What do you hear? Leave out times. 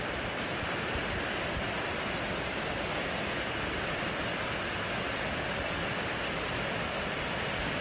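A steady, even hiss that starts and stops abruptly.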